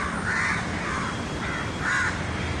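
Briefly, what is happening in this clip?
Ashy prinia calling: a long series of short, harsh repeated notes in bouts.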